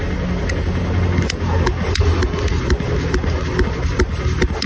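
Hand pump of a cooling-system pressure tester being worked to pressurise a car's coolant system for a leak test, giving sharp clicks about three a second from about one and a half seconds in. A steady low engine hum runs underneath.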